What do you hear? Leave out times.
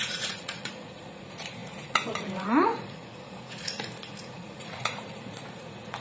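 A steel spoon clinking and scraping against a stainless steel bowl and plate while puffed rice mix is scooped and served, in a handful of short, separate strokes.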